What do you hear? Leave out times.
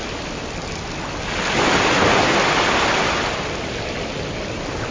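Ocean surf mixed with rain.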